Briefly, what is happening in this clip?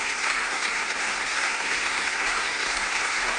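Large audience applauding in a concert hall.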